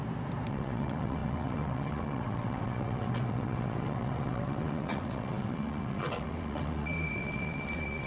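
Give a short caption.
Passenger train rolling slowly past a grade crossing: a steady low rumble with a few sharp knocks.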